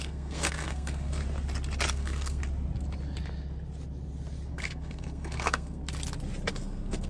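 Sheets of ice crunching, cracking and scraping as they are pried up and broken on a boat's fibreglass deck, a string of sharp cracks, over a steady low rumble.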